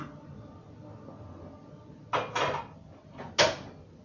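Hand mixing flour dough in a plastic bowl: a few short scraping, rubbing sounds, the loudest near the end.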